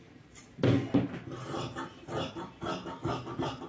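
Large tailoring scissors cutting through folded fabric: a loud knock about a second in, then a run of short snips, about two or three a second.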